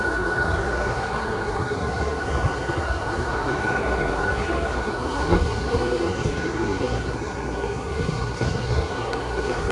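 Small electric blower fan of an airblown Christmas inflatable (120 V, 2950 RPM) running steadily, heard close up inside the inflated fabric. It makes a whooshing whir with a rumble and a constant high hum, plus a few light handling bumps.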